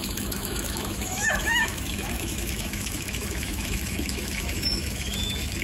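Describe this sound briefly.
Steady trickle and splash of water pouring from a pipe into a plastic tub.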